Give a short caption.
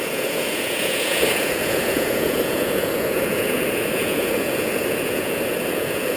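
Ocean surf washing and foaming in the shallows close around the microphone: a steady rushing noise with no distinct breaks.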